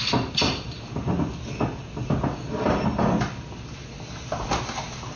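Kitchen handling noises at the stove: a series of short knocks and clicks, with the sharpest about half a second in and two close together around three seconds in, and softer rustling and clatter between.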